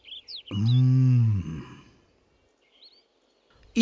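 A man's voice makes one drawn-out vowel sound about a second in, its pitch rising and then falling, with no words. Faint small-bird chirps come at the start and again near the end.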